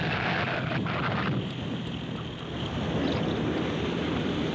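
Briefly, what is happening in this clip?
Steady road and engine roar of a car driving at speed on a highway, heard from inside the cabin.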